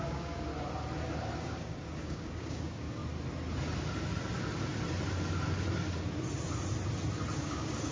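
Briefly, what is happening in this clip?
KAI CC201 diesel-electric locomotive hauling a passenger train into the station, its diesel engine giving a steady low drone that grows louder as it draws near.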